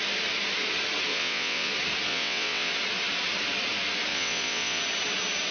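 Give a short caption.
CNC bridge saw at work on a slab: a steady, loud hiss over machine hum.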